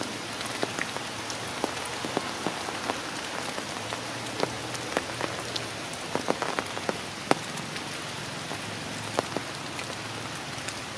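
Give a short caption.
Heavy rain falling, a steady hiss with many separate drops tapping sharply close by.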